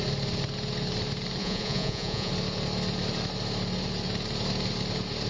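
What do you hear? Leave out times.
Side-by-side UTV's engine running steadily while driving a dirt trail, its pitch shifting slightly a few times as the throttle changes.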